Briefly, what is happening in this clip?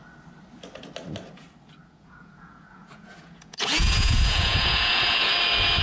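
DeWalt 20V MAX XR cordless drill boring a pilot hole through a wooden board.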